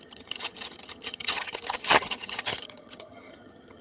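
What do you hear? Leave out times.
Foil wrapper of a trading card pack crinkling and tearing as the pack is opened.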